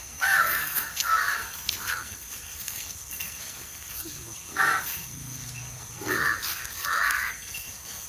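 Crows cawing: about six harsh caws, three in the first two seconds and three more in the second half.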